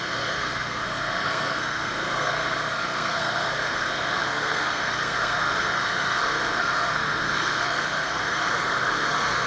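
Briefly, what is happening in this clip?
Pressure-washer wand spraying water onto a concrete driveway.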